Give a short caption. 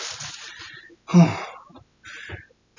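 A man sighing out loud, breathless after heavy leg exercise.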